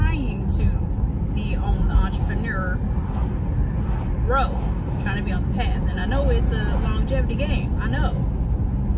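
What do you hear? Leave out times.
Steady low road and engine noise inside a moving car's cabin.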